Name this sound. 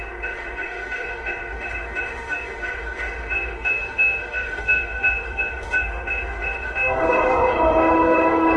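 crossing bell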